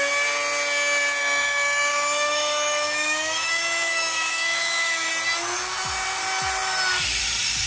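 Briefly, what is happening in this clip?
Ridgid compact handheld router running, its bearing-guided bit cutting a 1/8-inch lip around the inside of a circular hole in a pine board.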